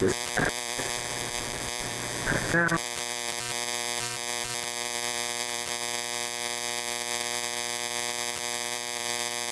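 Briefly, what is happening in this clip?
A few light clicks and a sharp knock.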